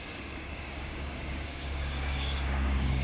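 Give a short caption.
Renfe series 465 Civia electric commuter train (built by CAF) passing slowly, with wheels running on the rails and a low electric hum.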